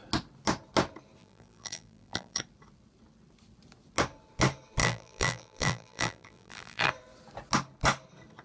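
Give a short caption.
Sharp metal-on-metal taps of a hammer on a pin punch, working the spindle assembly of a circa-1972 Fein ASG 658 tapper off its shaft: scattered single taps and pairs.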